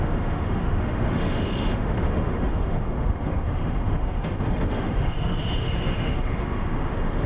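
Steady wind buffeting on the microphone of a phone mounted under a motorcycle rider's helmet while riding at speed, a loud low rush.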